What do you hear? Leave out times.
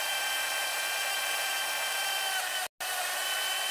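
Electric blender running at full power, blending orange segments with sugar into pulpy juice. A few light clicks come first.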